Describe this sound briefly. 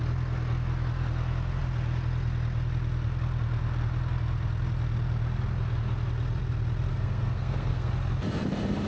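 Honda CBR1000RR's inline-four engine heard from the rider's seat at highway speed. The revs climb.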